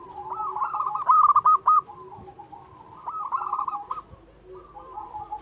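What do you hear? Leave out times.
Local zebra dove (perkutut) singing.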